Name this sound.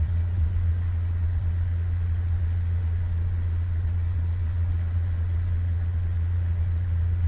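car engine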